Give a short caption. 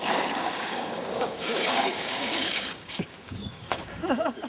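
Loud rushing roar of longboard wheels on rough asphalt mixed with wind, during a downhill slide.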